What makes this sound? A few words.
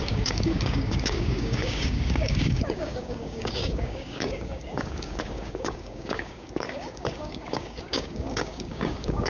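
footsteps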